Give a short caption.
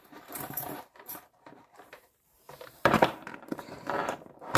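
Cardboard toy box being opened and the plastic Optimus Primal robot figure lifted out by hand: irregular rustling, tearing and scraping of cardboard and packaging, broken by sharp clicks and knocks of hard plastic.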